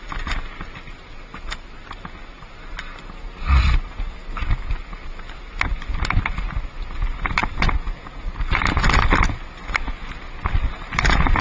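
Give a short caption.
Mountain bike rattling and clattering over rocky dirt singletrack, with a stream of sharp knocks and clicks from the frame and components over low rumble. Several bursts of heavy clatter stand out.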